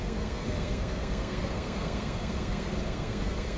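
Steady flight-deck noise of a Boeing 737-800 on final approach: an even rush of air and engine noise, heaviest in the low end, with no changes.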